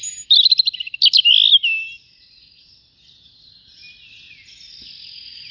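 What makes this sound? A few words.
songbird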